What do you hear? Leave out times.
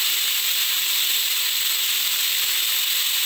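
Pieces of beef skin deep-frying in a pan of hot oil for chicharon.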